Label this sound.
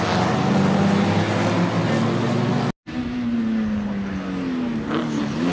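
race car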